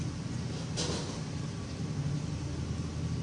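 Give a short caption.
A steady low mechanical hum, like a running engine.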